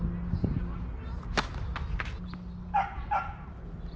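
A dog barks twice in quick succession about three seconds in, after the sharp smack of a tennis ball about one and a half seconds in.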